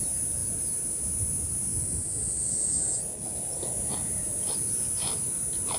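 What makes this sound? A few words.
insects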